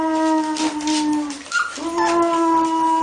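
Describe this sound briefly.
A man and a wolf pup howling together.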